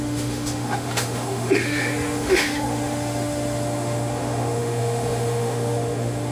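Steady machine hum of store equipment, with several fixed tones. Two short knocks come about one and a half and two and a half seconds in, the first the louder.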